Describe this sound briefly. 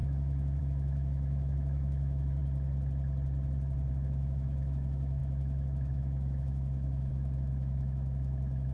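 1982 Ford F150 pickup's engine heard from inside the cab while driving.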